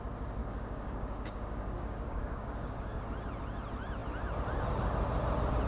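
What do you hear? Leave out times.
Class 43 HST power car's MTU V16 diesel engine idling.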